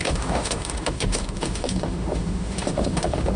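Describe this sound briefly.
Car keys jangling and clicking as they are handled at the ignition lock: a run of small, irregular clicks.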